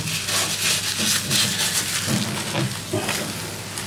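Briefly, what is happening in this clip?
A cleaning wipe rubbed around a bath's plastic waste flange, wiping off excess plumber's gold jointing compound. It gives faint, uneven rubbing strokes, a few of them stronger.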